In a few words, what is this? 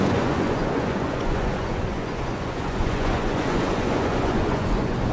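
ocean waves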